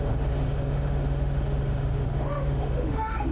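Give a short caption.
Steady low rumble of diesel construction machinery running on a building site, with voices heard over it.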